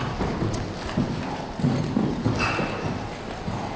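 Hoofbeats of a horse turning in a western spin on soft arena sand: quiet, muffled thuds of the footfalls.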